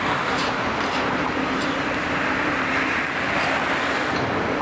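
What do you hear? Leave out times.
Intermodal gantry crane's machinery running with a steady hum while it lowers a container onto a railcar, with scattered small clanks over general rail-yard noise.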